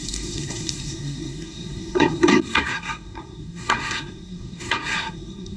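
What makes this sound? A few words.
cooking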